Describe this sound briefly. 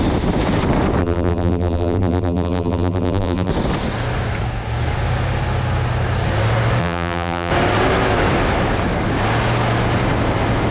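1972 Ford F250 4x4 pickup driving on a road, its V8 engine running under steady road and wind noise.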